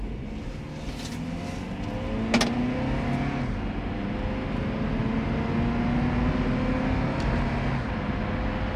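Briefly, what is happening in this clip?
2009 Honda CR-V's four-cylinder engine accelerating, heard from inside the cabin with road and tyre noise.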